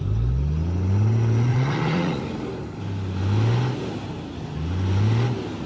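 Land Cruiser engine revving under load three times as it tows a stuck vehicle out of mud on a strap. The first rev climbs for about two seconds, and the next two are shorter.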